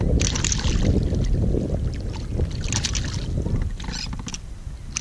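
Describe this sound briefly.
Hooked speckled trout splashing at the surface beside a kayak.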